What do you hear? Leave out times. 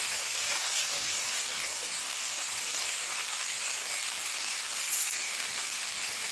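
Shallow creek water running and trickling over rocks, a steady hiss.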